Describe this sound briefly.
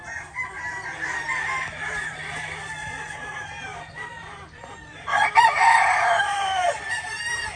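Gamefowl roosters crowing and clucking, several birds calling over one another.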